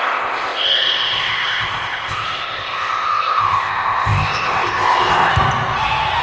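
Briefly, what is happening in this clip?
Volleyballs thudding as they are hit and bounce on the court, over echoing chatter and shouts in a gym hall.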